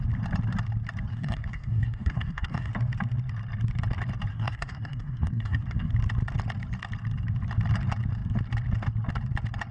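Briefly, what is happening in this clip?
Mountain bike descending a fast dirt trail, heard from a camera riding along: wind rumbling over the microphone, tyres rolling over dirt and frequent rattles and knocks from the bike over bumps.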